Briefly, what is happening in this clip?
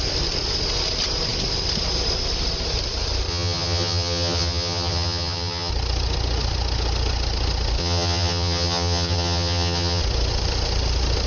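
Engine of a tank-tracked VW Beetle running steadily under load while it pulls a stuck tractor free.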